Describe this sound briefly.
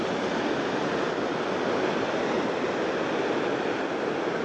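The Vøringsfossen waterfall rushing in the gorge below.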